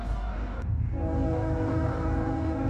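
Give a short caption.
Diesel locomotive air horns from freight trains, with the rumble of the train running underneath.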